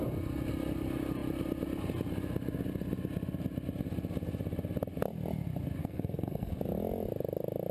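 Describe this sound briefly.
Four-stroke Yamaha dirt bike engine running under constantly changing throttle, its note rising and falling as the rider speeds up and backs off, with clattering from the bike over the rocky dirt trail.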